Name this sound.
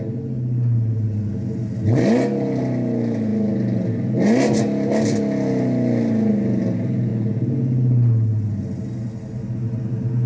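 car exhaust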